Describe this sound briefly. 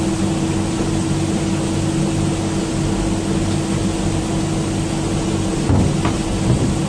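Electric cooktop heating an empty stainless steel pot with a steady hum.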